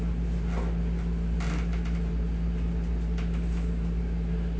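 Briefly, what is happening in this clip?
Steady low mechanical hum in a small room, with occasional faint creaks and short rubbing clicks from the knee massage on the treatment table.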